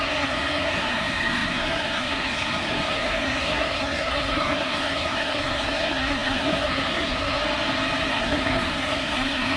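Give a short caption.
R590 electric concrete floor grinder running steadily, its magnetic grinding heads working the concrete floor. It makes a constant dense hiss with a steady tone over it that stays even throughout.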